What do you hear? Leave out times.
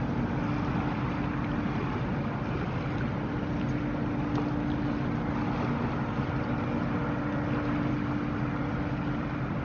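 Large ro-ro car carrier's machinery running with a steady low drone and a constant hum, over an even hiss.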